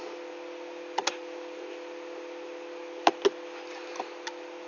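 Scattered computer keyboard keystrokes, about eight clicks in small groups, over a faint steady hum.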